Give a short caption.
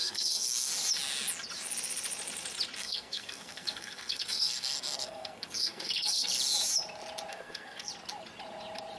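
Village weavers chattering.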